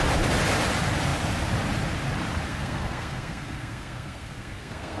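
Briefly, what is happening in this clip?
Ocean surf: waves rolling in and washing back out.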